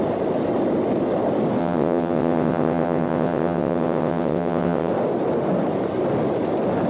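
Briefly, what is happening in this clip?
A vehicle driving steadily along a rough dirt road: engine and road noise as a continuous, even rumble.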